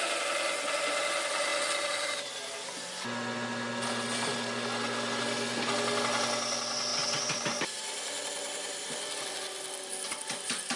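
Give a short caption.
Band saw running and cutting through a thick hardwood railway sleeper: a steady motor hum under the rasping hiss of the blade in the wood.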